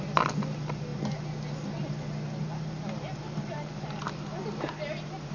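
A horse's hoofbeats on the sand footing of a dressage arena, heard as a few scattered soft strikes, over a steady low hum and faint voices in the background.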